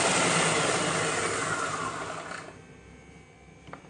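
Silvercrest Monsieur Cuisine Connect food processor blending mayonnaise at speed 7, then winding down after being stopped, its whine falling in pitch and fading out over about two and a half seconds. A faint click follows near the end.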